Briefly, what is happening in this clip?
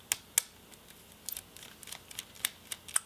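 Small sharp clicks and taps at irregular intervals: a Phillips screwdriver working the screws out of a laptop's heatsink, metal on small metal screws. A faint low hum runs underneath.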